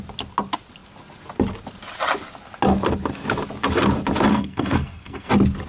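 Handling sounds: scattered knocks and clicks as a carton and a personal blender cup are picked up and set down on a wooden counter. A low steady hum comes in about two and a half seconds in.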